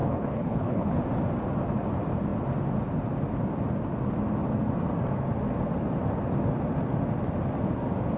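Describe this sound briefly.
BMW M240i's B58 turbocharged straight-six through a resonator- and particulate-filter-delete Scorpion exhaust, driven hard, heard inside the cabin.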